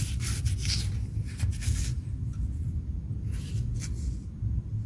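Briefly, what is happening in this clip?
Sandy fingers rubbing grit off a small holed coin freshly dug from the soil.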